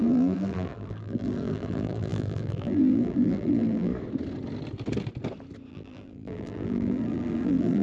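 Two-stroke engine of a Beta X-Trainer 300 dirt bike revving in three surges as it claws up rocky climbs, the revs dropping away between them. Scattered clattering and scraping of the bike over rock.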